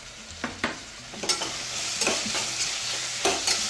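Oil sizzling under onions, tomatoes and spices in an aluminium pressure cooker as a metal slotted spoon stirs them, scraping and clinking against the pot. The sizzle grows louder about one and a half seconds in, when the mixture is turned over.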